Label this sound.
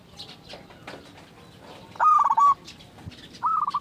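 zebra dove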